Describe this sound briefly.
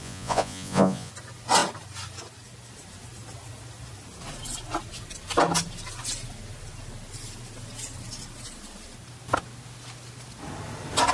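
Scattered light clicks and knocks of a knife's epoxy-coated handle scales and plastic spring clamps being handled and clamped onto the blade.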